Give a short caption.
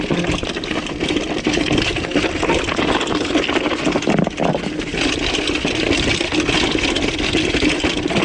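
Mountain bike rolling down a rocky trail: a steady mechanical buzz with the bike rattling and clattering over the rocks throughout.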